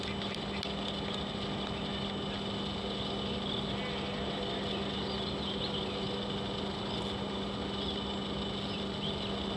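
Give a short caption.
A steady mechanical hum that holds one low pitch throughout.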